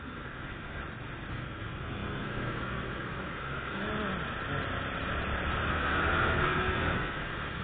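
Steady riding noise from a Yamaha Jupiter Z underbone motorcycle moving in traffic, with its single-cylinder four-stroke engine and the wind and road noise blended into one continuous rush. The rush swells a little around five and a half to six and a half seconds in.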